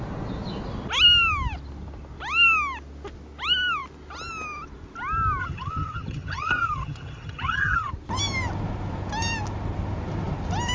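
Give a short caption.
Cats and very young kittens meowing.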